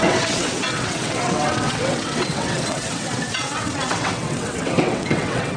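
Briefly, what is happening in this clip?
A roti frying in oil on a large flat steel griddle, sizzling steadily, while metal spatulas scrape and tap on the griddle as it is pressed and turned.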